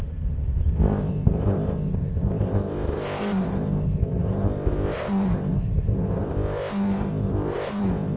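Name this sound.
motorcycle engine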